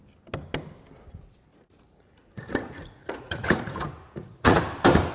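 Land Rover Discovery 3 front grille being handled and pushed back onto the front of the vehicle: a few light clicks, then clattering and three loud knocks about halfway through as it is pressed and clipped home.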